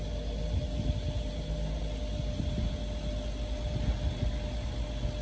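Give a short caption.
Fuel dispenser pumping petrol through the nozzle into a car's tank: a steady motor hum with a constant tone.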